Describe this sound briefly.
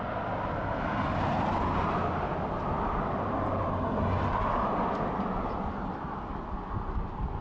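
Passing traffic on a road.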